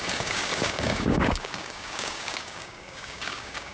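Dry dead leaves and brush rustling and crackling as a person shifts and handles the debris of a brush pile, with a louder crunching scrape a little over a second in and a few small snaps after.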